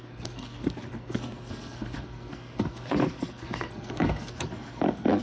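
Adidas Superstar sneakers handled on a cardboard shoebox, making irregular knocks, taps and rustles, a few louder bumps in the second half, over a faint low hum.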